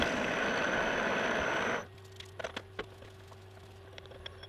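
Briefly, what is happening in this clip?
End mill on a milling machine cutting into a metal block.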